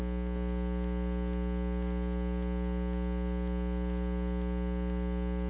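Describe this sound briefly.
Steady electrical mains hum, a low buzz with a stack of even overtones that never changes, with no other sound.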